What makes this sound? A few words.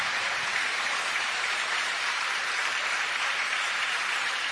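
applause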